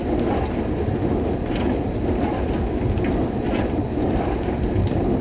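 A dishwasher running in a kitchen: a steady whoosh of water spraying inside the tub, with faint light ticks.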